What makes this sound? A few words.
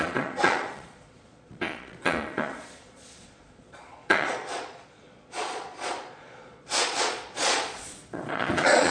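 breathing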